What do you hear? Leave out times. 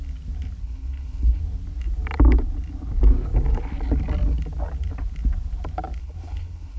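Steady low rumble of water moving past an underwater camera housing as the lures are pulled along, with faint regular ticking.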